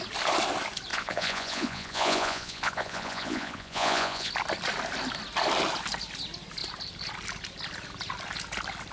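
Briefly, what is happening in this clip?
Muddy water being bailed out of a shallow pool with a plastic bucket.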